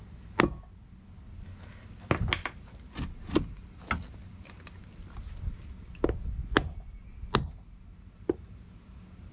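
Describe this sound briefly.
A hammer knocking on a block of 4x4 wood held on a new wheel-hub grease seal, about a dozen sharp, irregularly spaced knocks, tapping the seal down into the hub.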